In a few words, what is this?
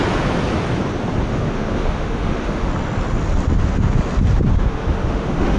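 surf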